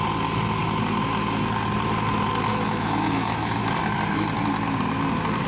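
New Holland 5510 Excel tractor's diesel engine running steadily under load, driving a rear-mounted rotavator whose blades churn soil and crop residue, with a constant high whine over the engine note.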